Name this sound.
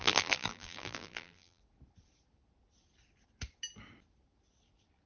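chocolate bar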